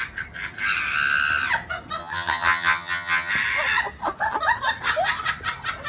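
Rapid, high-pitched cackling laughter: a run of short squealing bursts, with one longer held squeal about half a second in.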